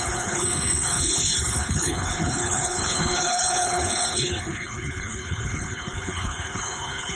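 CNC router spindle running with a steady whine while the cutter mills into a wooden cylinder turning on the rotary axis, with rough cutting noise underneath. The pitch of the whine shifts about halfway through and then holds steady.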